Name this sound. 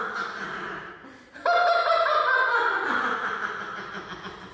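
laughter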